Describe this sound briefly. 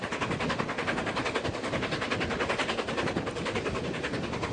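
LMS Princess Coronation Class Pacific 6233 Duchess of Sutherland working hard up a steep bank, heard from an open carriage window: a rapid run of exhaust beats over the train's wheel and rail noise and wind, loud and steady throughout.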